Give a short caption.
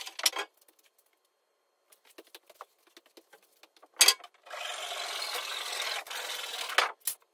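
Timber boards being handled and laid down: scattered wooden knocks and clatters.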